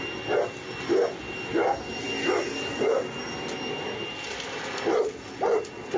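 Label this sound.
dog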